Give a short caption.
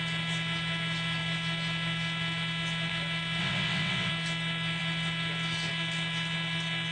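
Steady electrical hum with a buzzy edge on a broadcast audio feed, unchanging in pitch.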